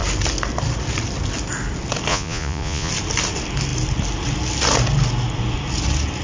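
Bubble-wrap packaging crinkling and rustling as hands pull it open, with scattered small crackles and a louder rustle about five seconds in.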